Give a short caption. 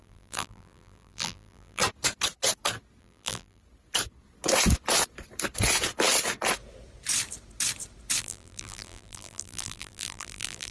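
Hands squishing and pressing slime, giving a rapid run of sharp pops and clicks, thickening in places into dense crackling where the slime is packed with foam beads.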